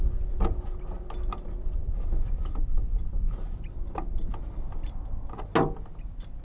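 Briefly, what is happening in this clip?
Screwdriver tightening the mounting screw of a small metal backup-camera bracket on a van's rear hatch trim: scattered light clicks and taps.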